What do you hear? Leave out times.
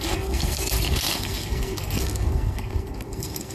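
Firewood being cut and handled.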